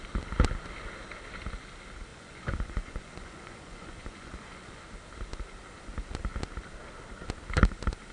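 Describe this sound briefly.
Mountain bike rolling down a gravel trail: a steady crunch and rumble of tyres on gravel, with irregular knocks and rattles from the bike over bumps and a few sharper clunks.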